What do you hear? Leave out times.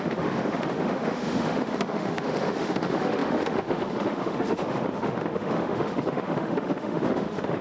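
Wind buffeting a microphone held out of a moving train's window, over the steady running noise of the train on the track.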